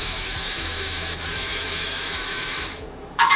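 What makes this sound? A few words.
toy motor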